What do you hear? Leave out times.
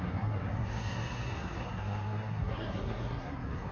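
A woman blowing up a large latex punch balloon by mouth: about three long puffs of breath into the balloon, with quick hissing breaths drawn in between them.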